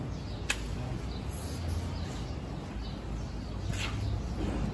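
Metal ladle scraping and knocking against a large metal pot of cooked rice as the pulao is turned over. There is a sharp clink under a second in and a scraping knock about four seconds in, over a steady low rumble.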